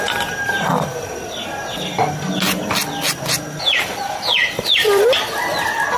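Chickens: a run of short, high peeps, each falling in pitch, about two a second in the second half, with one lower cluck among them. A few sharp clicks come shortly before.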